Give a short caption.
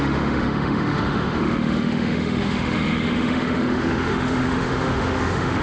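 Racing kart engine heard onboard at race speed, its revs dropping and climbing again several times as the kart brakes into corners and accelerates out.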